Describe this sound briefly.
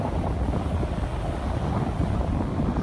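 Wind buffeting the microphone of a moving vehicle, a steady low rumble with road noise underneath.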